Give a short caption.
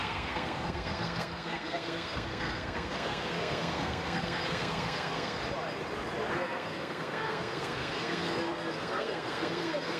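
A piston aircraft engine running steadily.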